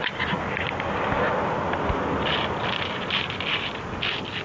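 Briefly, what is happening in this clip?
Fingertips and nails scratching and scraping on a rough concrete patio tile in a quick run of short strokes, a teasing play sound for a kitten.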